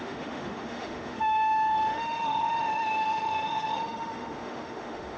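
A train whistle blows one long steady note for about two and a half seconds, loudest at its start, over the steady running noise of a train on the move.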